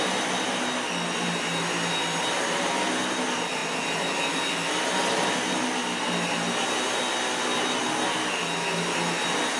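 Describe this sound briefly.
Dyson V8 cordless stick vacuum running on standard suction as it is pushed over the floor: a steady rush of air with a high motor tone running through it.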